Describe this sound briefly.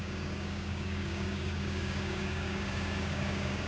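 Combine harvester driving up alongside, its engine and machinery noise growing steadily louder over a steady low engine hum.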